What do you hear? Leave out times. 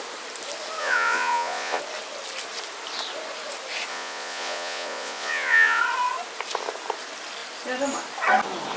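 Chopped greens frying in a hot pan, a steady sizzle full of sharp crackles and spoon clicks as they are stirred.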